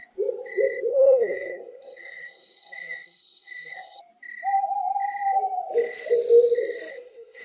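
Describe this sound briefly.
Night-time nature ambience.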